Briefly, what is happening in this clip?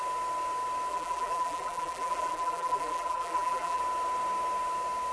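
A CB radio's receiver, set to AM and tuned to a signal generator's test signal, sounding a steady, unchanging test tone over hiss from its speaker.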